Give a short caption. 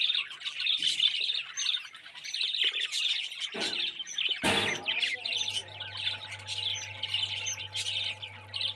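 A flock of budgerigars chattering and chirping continuously.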